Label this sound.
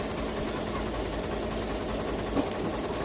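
hiss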